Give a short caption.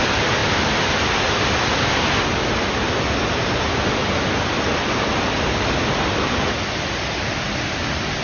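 Steady rushing noise spread evenly from low to high pitch, its tone shifting abruptly a few times.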